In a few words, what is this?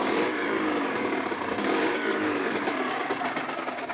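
motorcycle engine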